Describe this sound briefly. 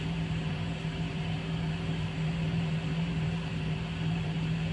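Steady low mechanical hum over a faint hiss, holding one pitch and level.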